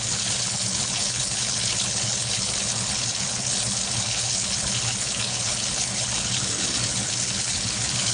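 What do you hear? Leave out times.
Hamburger patties and crumbled ground beef frying in an oiled pan: a steady, loud sizzle, over what the cook suspects is too high a heat.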